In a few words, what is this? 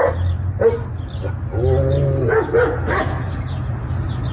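dog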